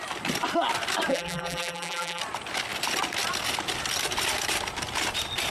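Manual wheelchair rolling over bumpy grass, its frame and wheels giving irregular clicks, rattles and rustles.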